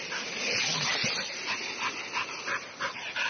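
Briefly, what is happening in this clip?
Dog panting hard in a quick, even rhythm of short breaths.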